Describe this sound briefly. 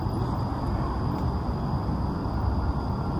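Steady outdoor park ambience: an even background rumble with a thin, unchanging high-pitched whine over it.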